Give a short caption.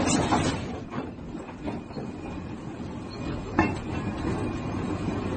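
Red-hot steel train-wheel blank being forged under a press or power hammer.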